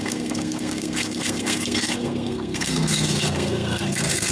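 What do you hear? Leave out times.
RV galley faucet running into a stainless sink, to purge air from the freshly filled water lines.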